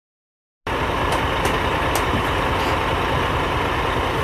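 Heavy tank truck's diesel engine running steadily at idle. The sound drops out completely for about a second near the start, then the even rumble carries on.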